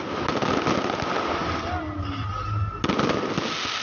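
Aerial fireworks display: a loud, dense, continuous run of bangs and crackling from bursting shells.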